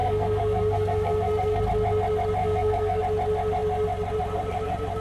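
A vehicle engine idling steadily, with a fast, even pulse.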